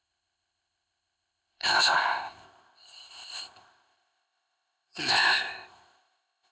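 A man sighing heavily: two loud breathy exhales about three and a half seconds apart, with a shorter, fainter one between them.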